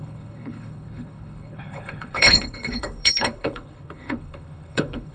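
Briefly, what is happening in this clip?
A hand wrench clicks and clinks on a steel JIC hydraulic hose fitting as the fitting is tightened down over a Flaretite seal at the hydrostatic pump. There are two short bursts of rapid metallic clicks.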